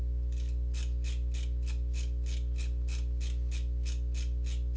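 Computer mouse scroll wheel clicking notch by notch in a steady run of about three to four clicks a second, starting about half a second in, over a steady low electrical hum.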